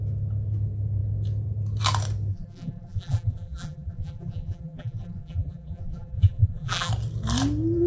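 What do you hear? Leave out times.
Close-up chewing and crunching of food eaten by hand, with sharp crunches scattered through it, over a steady low hum.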